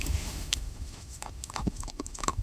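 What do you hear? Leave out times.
Dogs licking food from a squeeze tube: faint, irregular wet smacks and clicks of tongues and lips.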